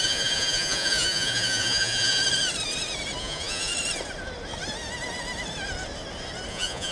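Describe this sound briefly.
Electric motors and geartrains of Axial SCX10 radio-controlled crawler trucks whining as they climb a rough dirt trail.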